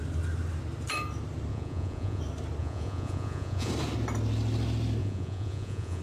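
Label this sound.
brake pads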